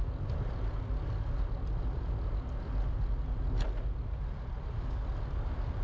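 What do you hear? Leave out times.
Riding a bicycle with the camera microphone out in the moving air: a steady wind noise that is heaviest in the low end, broken by a few sharp clicks.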